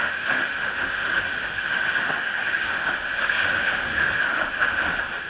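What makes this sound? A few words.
windsurf board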